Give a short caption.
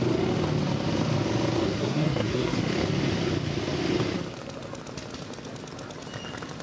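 Small engine of a 1902 veteran motor-bicycle running with a fast, rapid putter as the machine rides along.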